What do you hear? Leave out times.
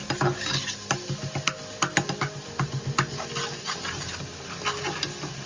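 Tomato, onion and green chilli masala sizzling in oil in a large pot. A spatula stirs it in spells, scraping and clicking against the sides of the pot.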